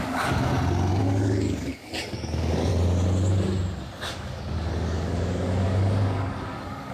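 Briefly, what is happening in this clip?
Heavy truck tractor units' diesel engines pulling past, the engine pitch rising and falling as they accelerate and change gear.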